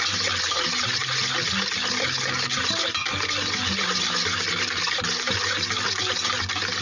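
Wire whisk beating a thin cream-and-milk mixture in a metal bowl: steady, continuous scratchy whisking with the wires scraping the bowl.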